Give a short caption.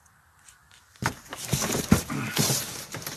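Footsteps and knocks on old, weak wooden floorboards: irregular thumps and clunks.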